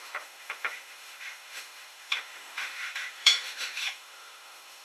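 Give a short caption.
Knife and fork working through a meatloaf on a plate: a run of small clicks and scrapes of the blade and tines against the plate.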